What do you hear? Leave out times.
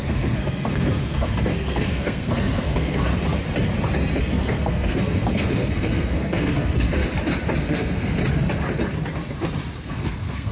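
Train of wooden passenger coaches and a steam locomotive rolling slowly past on the rails, wheels clicking over the rail joints over a steady rumble.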